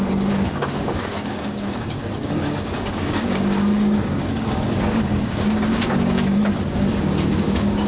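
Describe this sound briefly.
Rally car engine running hard inside the cabin, its pitch stepping up and down through gear changes.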